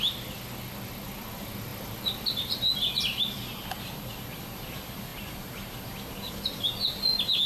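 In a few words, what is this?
bird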